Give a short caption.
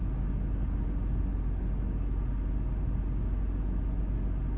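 Steady low rumble of vehicle engines running.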